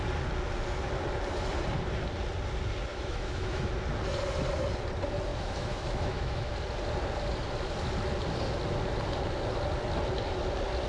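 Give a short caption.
Steady riding noise from a bicycle on wet city streets: a loud low rumble of wind and road noise on the microphone, with a few steady humming tones under it.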